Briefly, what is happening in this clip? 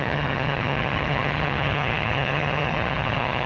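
Airbus A320's IAE V2500 turbofan engines at takeoff thrust: a steady jet roar as the airliner climbs away after takeoff.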